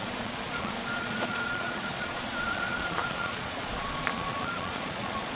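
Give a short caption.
Steady rush of a rocky, shallow river, with a thin whistling tone that steps back and forth between two pitches and about five sharp clicks scattered through it.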